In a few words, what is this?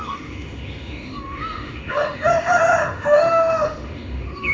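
rooster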